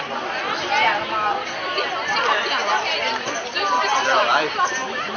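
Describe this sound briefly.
Indistinct chatter: several voices talking and calling at once, with none standing out clearly.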